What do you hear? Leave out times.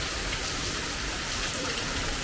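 Steady rain falling, with many sharp individual drops ticking close by.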